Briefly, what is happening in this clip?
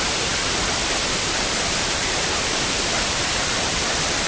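Steady, unchanging noise hiss spread evenly from deep rumble to high hiss: the masking noise bed of a subliminal affirmation recording.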